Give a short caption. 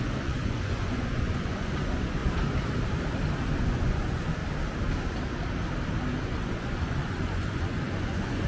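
Steady road and traffic noise from a vehicle driving along a city street: a continuous low rumble of engine and tyres.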